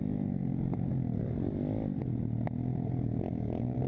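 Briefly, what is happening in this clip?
Pit bike's small single-cylinder four-stroke engine revving up and down continuously while riding over a rough dirt trail, with clattering knocks from the bumps.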